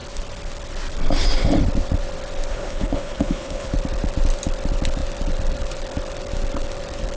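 Handling noise from fingers turning and pressing the rotary encoder of a small hand-held USB device. There is a short rustling brush about half a second in, then a long run of soft low knocks, over a faint steady tone.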